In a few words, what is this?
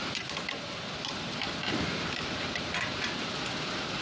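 power tool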